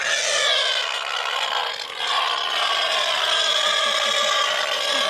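Domestic pig squealing loudly in distress as it is lifted and held: two long, high-pitched screams, the second starting about one and a half seconds in.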